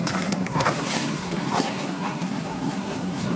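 A golden retriever digging at a shallow muddy puddle, with wet splashing and sloshing of mud and water, in irregular short bursts.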